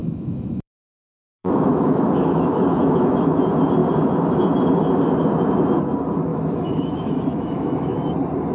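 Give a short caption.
Steady cabin noise of a jet airliner in flight, engines and rushing air heard from a window seat.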